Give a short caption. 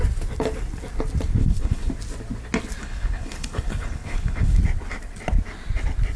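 A dog panting hard while it bites and gnaws at an old rubber car tire, with scattered small clicks and knocks.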